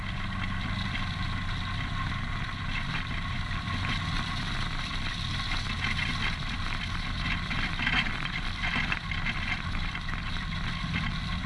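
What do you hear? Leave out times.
ATV engine running at a steady cruising speed while the quad travels along a gravel road, its pitch shifting slightly now and then.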